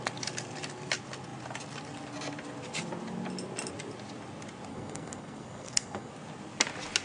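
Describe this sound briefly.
Scattered small clicks and clinks of hands and tools working the carburetor, fuel and vacuum hoses and wiring loose inside a Honda Metropolitan scooter's engine compartment.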